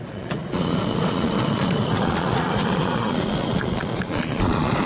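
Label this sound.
blowtorch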